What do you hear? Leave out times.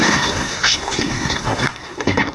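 Water splashing and knocking against a small boat's hull as a hooked small shark struggles alongside on a line, with wind on the microphone.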